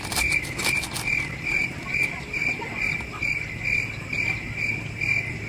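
Insect chirping steadily outdoors, an even high chirp repeating about twice a second, with a few faint clicks in the first second.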